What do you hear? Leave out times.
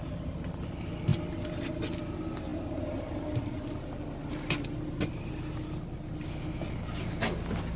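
Scania K400EB coach's six-cylinder diesel idling steadily at about 500 rpm, heard from inside the cabin, with scattered knocks and footsteps over it.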